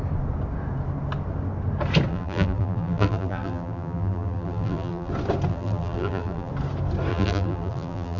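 Plastic clicks and knocks of a pond filter's lid being opened and handled: a handful of sharp knocks spread over several seconds, over a steady low hum.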